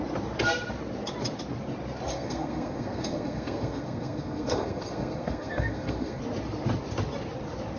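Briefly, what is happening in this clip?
Open carriage of a 12¼-inch gauge miniature steam railway train running along the track: a steady rumble of wheels on rail, with scattered sharp clicks from the rail joints.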